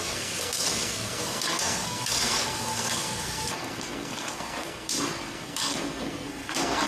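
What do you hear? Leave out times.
Small pieces of maida dough deep-frying in hot oil in a metal kadai, with a steady sizzle. Throughout, a wire-mesh spider skimmer stirs them and makes repeated short scrapes and clinks against the pan.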